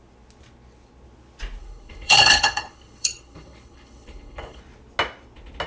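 A coated frying pan set down on the metal grate of a gas hob, clattering and ringing for about half a second, followed by a short click and then three lighter knocks.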